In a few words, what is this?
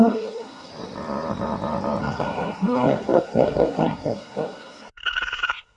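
hippopotamus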